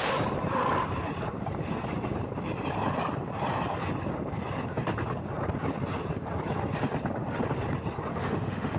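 A train rolling directly over the microphone: a loud, steady rumble of steel wheels on the rails with repeated clacks as the locomotive and then the wagons pass overhead.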